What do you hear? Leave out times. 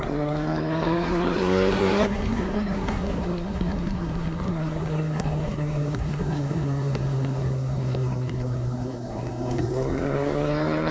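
Suzuki Hayabusa's inline-four engine accelerating hard through the gears.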